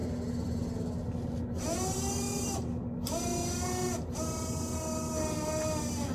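Machinery whining three times over a steady low drone. Each whine slides up in pitch as it starts, holds steady and drops away at the end; the last one runs about two seconds.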